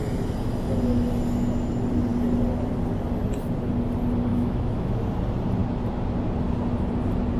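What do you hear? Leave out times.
Steady low rumble inside a metro train car.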